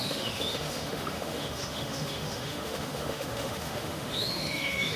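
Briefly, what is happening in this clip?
Steady rushing of a waterfall, with birds chirping over it in short clusters.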